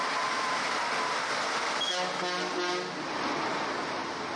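Heavy trial truck driving past with a steady engine and road noise. About two seconds in, a vehicle horn sounds for about a second.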